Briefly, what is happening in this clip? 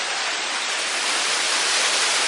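Waterfall pouring, a steady loud rush of falling water.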